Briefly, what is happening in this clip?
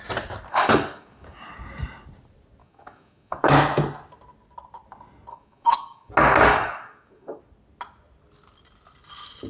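Knocks of a glass jar and a hand coffee grinder being handled on a table, and a light rattle of coffee beans poured into the grinder.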